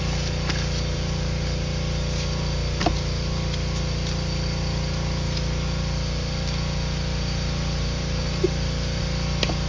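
Car engine idling steadily, a low even hum with a few faint ticks, cutting off abruptly near the end.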